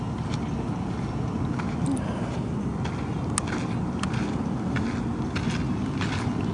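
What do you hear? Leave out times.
Steady low wind rumble on the camera microphone.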